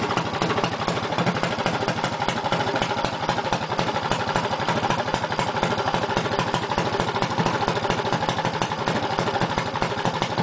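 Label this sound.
kart engine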